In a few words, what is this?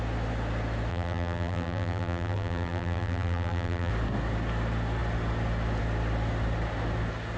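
skid steer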